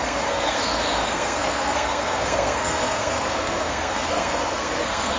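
Steady faint hiss of flowing river water, with a few short, faint, high-pitched bird chirps.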